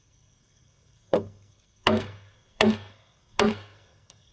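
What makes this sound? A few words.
mallet and chisel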